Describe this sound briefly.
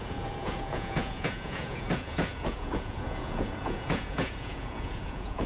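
Passenger coaches rolling past close by, their wheels clicking rapidly and unevenly over the rail joints (clickety-clack) over a steady rumble.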